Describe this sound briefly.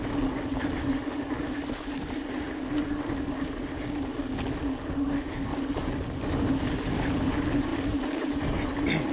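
Mountain bike riding fast over a dirt singletrack: wind rush and rumble on the handlebar camera's microphone, with scattered knocks from bumps.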